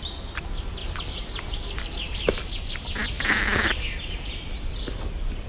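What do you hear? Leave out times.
Wild songbirds chirping rapidly and continuously, high in pitch.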